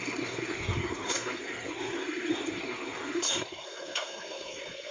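Metal spatula stirring okra in a metal wok, giving a few short sharp clinks against the pan, the loudest about two-thirds of the way in, over a faint steady background noise.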